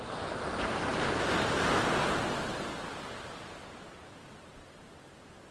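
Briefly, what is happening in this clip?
Ocean surf: waves breaking and washing in, the roar rising and falling in slow swells.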